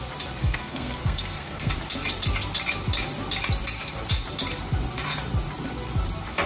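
Capsicum, sesame seeds and spring onion greens sizzling gently in oil in a stainless steel kadai on low heat. Many sharp clicks and scrapes run through it as a metal spoon scrapes ketchup out of a small bowl into the pan.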